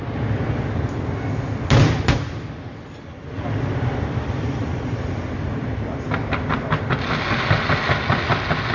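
Fireworks: two sharp aerial bursts about two seconds in, a fraction of a second apart, then a rumbling lull. From about six seconds a fan-shaped volley of red stars fires up from the ground as a rapid, even run of launch pops.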